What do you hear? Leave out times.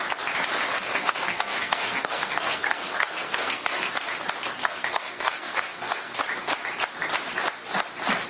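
Audience applauding, many people clapping at once.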